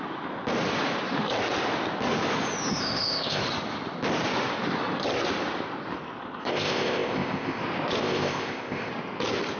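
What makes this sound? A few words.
fireworks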